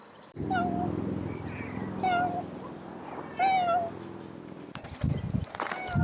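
Three short, wavering animal calls, evenly spaced about a second and a half apart, over a faint low steady hum. A few low thumps come near the end.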